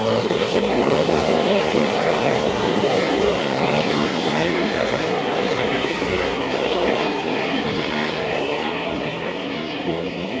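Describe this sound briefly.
A pack of single-cylinder flat-track race motorcycles running laps, their engines overlapping in a continuous loud drone that keeps rising and falling as the riders rev on and off the throttle through the turns.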